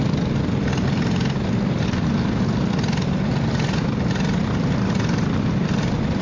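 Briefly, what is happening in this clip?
Tillotson 212 single-cylinder four-stroke kart engine running hard at race pace, heard onboard, with the pitch rising and falling as the kart speeds up and slows for corners. Other kart engines run close by in the pack.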